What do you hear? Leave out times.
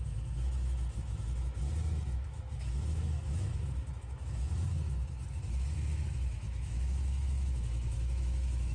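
A 1973 Chevrolet convertible driving, its engine and road noise making a loud, steady deep drone that swells and eases slightly as the throttle changes.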